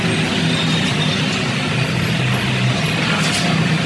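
Steady low machine hum with a few faint, even tones, and a couple of faint light ticks about three and a half seconds in.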